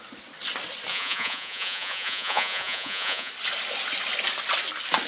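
Water running and splashing, starting about a second in, with uneven surges.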